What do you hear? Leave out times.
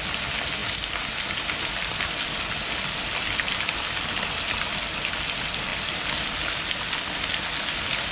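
Battered shrimp deep-frying in a pan of hot oil, with steady sizzling throughout.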